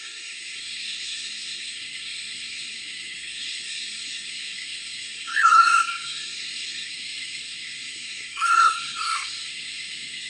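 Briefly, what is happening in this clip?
Hand-blown barking deer (muntjac) call.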